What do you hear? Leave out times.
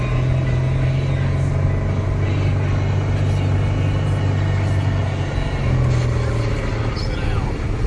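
Car engine and road noise heard from inside the cabin while driving in traffic.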